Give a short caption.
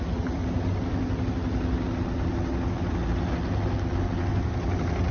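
Heavy vehicle engines of a passing military convoy of buses and trucks, a loud steady low rumble with a hum that shifts in pitch.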